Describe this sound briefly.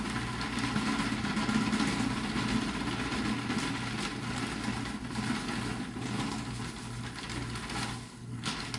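Miracle-Gro potting mix pouring from its plastic bag into a clay pot: a steady soft rush of falling soil.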